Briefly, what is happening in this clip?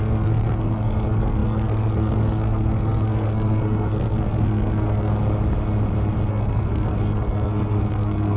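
Blade 350 QX quadcopter's four brushless motors and propellers buzzing steadily in flight.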